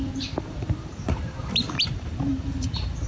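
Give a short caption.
Newly hatched chicken chick peeping: short, high, rising peeps in small clusters, ending with a quick run of four.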